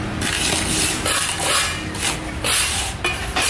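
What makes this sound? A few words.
float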